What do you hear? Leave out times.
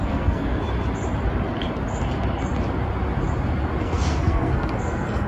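Steady, distant rumble of an aircraft flying high overhead, with faint short high chirps of small birds scattered through it.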